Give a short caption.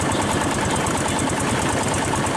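Long-tail boat engine running steadily under way, with a rapid, even knocking beat.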